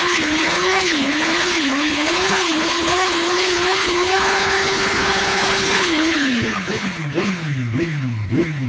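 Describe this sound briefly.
Yamaha YZF-R1's inline-four engine held at high revs in a stationary rear-wheel burnout, the rear tyre spinning and squealing on concrete.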